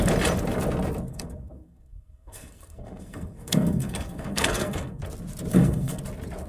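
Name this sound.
water splashing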